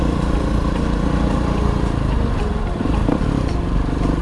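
Single-cylinder dirt bike engine running at a steady throttle while riding.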